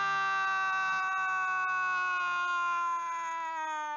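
A football commentator's drawn-out goal call: one long, loud held shout at a steady pitch that sags near the end.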